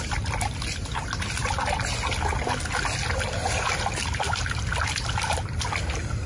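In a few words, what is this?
water splashing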